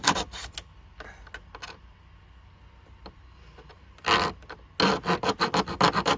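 Hacksaw cutting through the plastic mounting lugs of a dashboard radio tray in quick back-and-forth strokes, about five a second. There is a run of strokes at the start, a few scattered strokes after it, a short rasp about four seconds in, then a steady run of strokes near the end.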